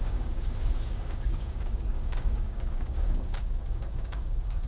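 Vintage Chevrolet pickup under way, heard from inside the cab: a steady low rumble of engine and road noise, with a few light rattles or clicks in the second half.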